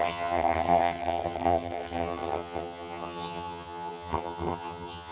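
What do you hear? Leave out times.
Hot water poured in a steady stream from an electric kettle into a glass French press. The pouring tone rises slowly as the press fills.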